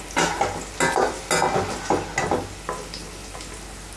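A slotted metal spatula scraping and clinking against a stainless-steel pan and plate while fried green beans are scooped out of hot oil, over a faint sizzle. The scrapes and taps come in a quick run and die down about three seconds in.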